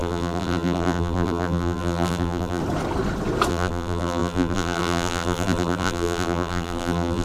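Sailing yacht's inboard engine running steadily, eased into gear as a test for a loud roaring vibration from under the boat, with water washing along the hull. The running is even throughout, with a few light clicks and no sudden roar.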